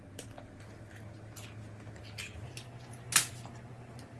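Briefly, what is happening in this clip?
Close-up mouth and handling sounds of a strawberry-shaped gummy candy: soft sticky squishes and scattered sharp clicks.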